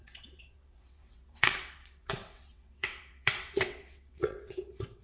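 About eight sharp knocks and clinks as sauce bottles are handled over a stainless steel stockpot, some followed by a short ring.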